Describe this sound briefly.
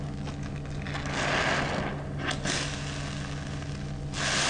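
Hands squeezing and kneading a car wash sponge soaked in thick dish-detergent lather over a basin of soapy water: wet squelches with crackling foam, in repeated bursts at irregular intervals, over a steady low hum.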